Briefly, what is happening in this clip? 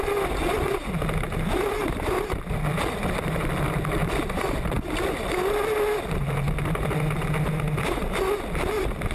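1/8-scale off-road nitro buggy's small glow engine, heard from on board, revving up and down again and again as the buggy accelerates and brakes around the dirt track, with a steady rush of noise over it.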